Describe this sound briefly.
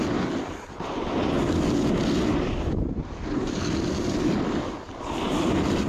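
Wind rushing over a chest-mounted action-camera microphone, mixed with the scrape of a Coiler Nirvana alpine snowboard carving groomed snow.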